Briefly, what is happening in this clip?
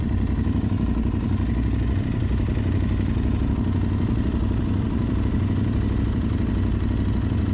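Adventure motorcycle engine running steadily at low trail speed, heard from the rider's own bike, with a few light clicks and rattles over rough ground.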